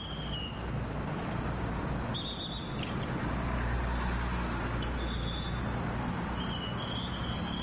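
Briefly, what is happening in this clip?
Scania K410 bus diesel engine running as the bus pulls away, mixed with passing road traffic.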